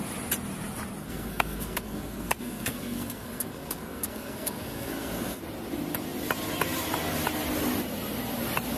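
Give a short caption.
A heavy knife chopping palmyra palm fruits open on a wooden block, with many sharp, irregular chops and knocks over steady street traffic noise.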